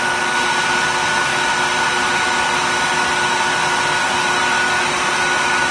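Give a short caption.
Honey bees buzzing faintly.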